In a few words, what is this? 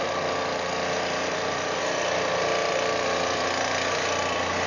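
leaf blower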